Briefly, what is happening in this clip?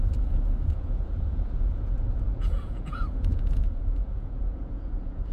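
Car in motion heard from inside the cabin: a steady low rumble of engine and tyres, with scattered light clicks and knocks.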